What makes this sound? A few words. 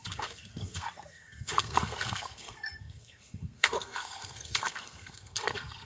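water splashing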